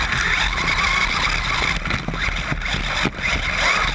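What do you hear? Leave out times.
Traxxas Slash 4x4 electric RC short-course truck driving hard over dirt and gravel, heard from a camera mounted on the truck: a motor whine that rises and falls over a steady rumble of tyres and stones, with scattered sharp knocks from bumps.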